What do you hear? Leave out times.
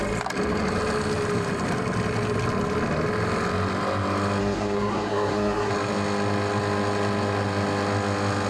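Small outboard motor being pull-started.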